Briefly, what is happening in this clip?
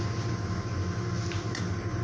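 Steady low machine hum.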